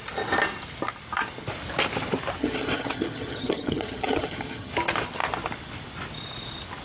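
Scattered clicks, knocks and rustles of camp gear and twigs being handled beside a small burning twig stove, with one sharp knock about three seconds in.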